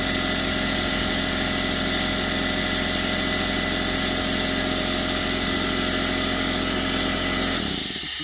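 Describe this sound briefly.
Wet/dry shop vacuum motor running steadily, sucking the water out of a camper's hot water tank through a hose to winterize it.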